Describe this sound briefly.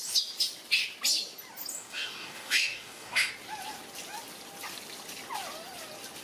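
Water from a garden hose splashing over baby macaques and a wet tiled floor.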